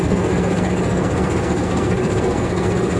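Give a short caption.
A train's diesel engine idling, a steady loud hum.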